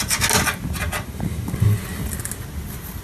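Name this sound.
cat toy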